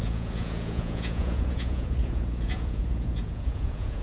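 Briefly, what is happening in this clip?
A fishing boat's engine running steadily.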